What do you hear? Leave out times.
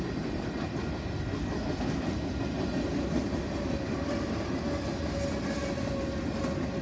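Freight train passing close by.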